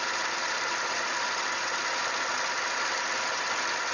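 2016 Ford F-150's 2.7-litre EcoBoost twin-turbo V6 idling steadily.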